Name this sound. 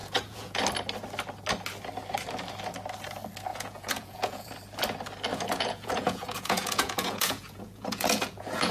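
die-cutting machine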